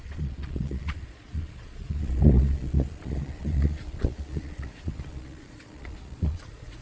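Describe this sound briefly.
Footsteps of someone walking with a handheld phone.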